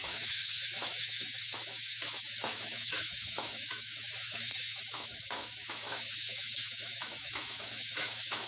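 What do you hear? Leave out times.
Chopped onion, tomato, green chilli and garlic sizzling in oil in a metal kadai, sautéing, with a slotted metal spatula scraping and tapping the pan in irregular strokes.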